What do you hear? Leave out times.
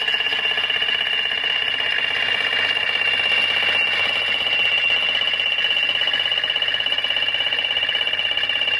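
Vermeer PD10 pile driver's hydraulic hammer driving a steel pile into the ground in rapid continuous blows over its running engine, with a steady high-pitched ringing tone throughout.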